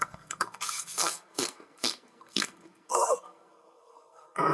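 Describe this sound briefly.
A man eating a sandwich noisily: a quick string of sharp, wet smacking and chewing sounds.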